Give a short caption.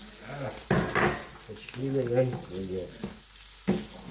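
A cutlet frying in butter in a stainless steel pan, with a steady sizzle throughout. A few sharp clicks and knocks break in along the way.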